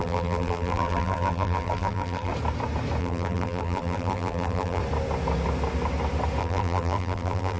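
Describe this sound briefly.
Heavy diesel engine of earthmoving machinery running steadily with a deep throb.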